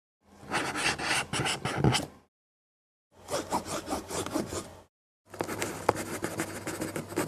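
Scratchy scraping and rubbing, like a pen or brush scribbling, in three bursts of about two seconds each with abrupt stops and dead silence between them.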